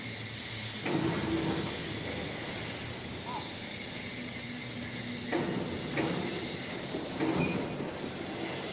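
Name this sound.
overhead crane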